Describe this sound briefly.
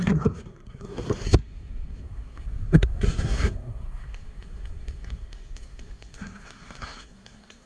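Someone moving on foot through forest undergrowth: leaves and branches brushing past a body-worn camera, with twigs and brush crackling underfoot.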